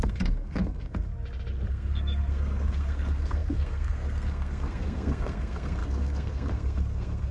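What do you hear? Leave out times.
A fishing kayak under way, water washing past the hull over a steady low rumble.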